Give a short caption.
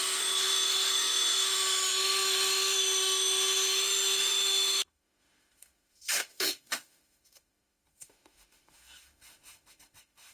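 An old Wolf electric hand drill.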